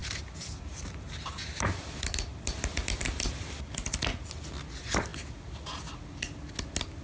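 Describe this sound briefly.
Pages of a paper quick start booklet being handled and flipped: a string of sharp paper clicks and snaps.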